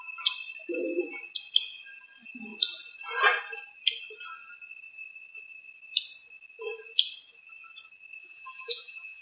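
Small magnetic balls clicking together as they are snapped one at a time onto a chain: about nine faint, sharp clicks, roughly one a second.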